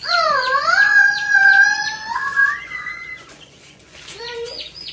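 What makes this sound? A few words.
chicks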